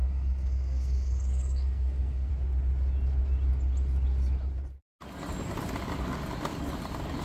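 A steady low rumble, cut off abruptly about four and a half seconds in by a moment of dead silence. Then the open-air ambience of a theme-park queue entrance: guests walking and murmuring in the background.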